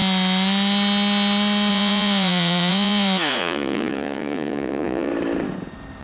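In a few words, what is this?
chainsaw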